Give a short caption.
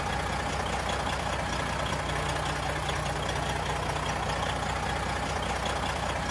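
Semi-truck's diesel engine idling steadily, an even low drone with a constant higher tone above it.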